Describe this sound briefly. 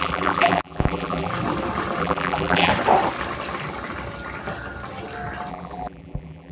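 Sauce sizzling and bubbling in a metal kadai on the flame while a ladle stirs and scrapes it.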